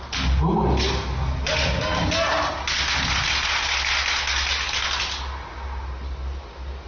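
Audience applause greeting a successful bank shot: scattered claps at first, then a dense round of clapping for a couple of seconds that dies away about five and a half seconds in.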